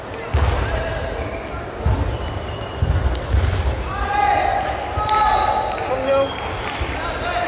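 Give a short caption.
Voices calling out in a large hall between points.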